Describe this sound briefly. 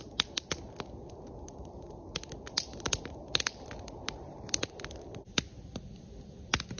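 Wood fire crackling.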